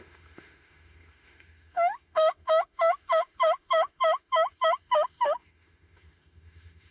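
A run of about a dozen loud, evenly spaced turkey yelps, roughly three a second, beginning about one and a half seconds in and stopping shortly before the end.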